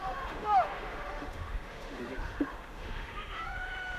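Distant voices of players and onlookers shouting and calling across a soccer pitch, in short scattered bursts over a steady low rumble.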